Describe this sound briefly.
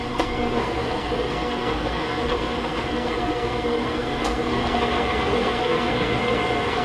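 Electric stand mixer running steadily.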